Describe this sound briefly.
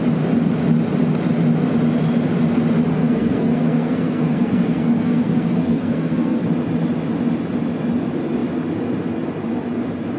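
Electric trains running along the tracks, among them a Berlin S-Bahn commuter train.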